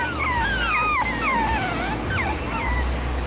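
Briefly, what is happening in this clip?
Chihuahua puppies whining and yipping.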